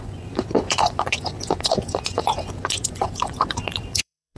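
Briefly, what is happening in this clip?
Crunching and chewing of clay pot pieces coated in creamy paste.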